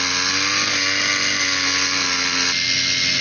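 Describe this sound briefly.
Petrol brush cutter engine running at speed, its pitch wavering up and down as the blade cuts through rice stubble and the load changes.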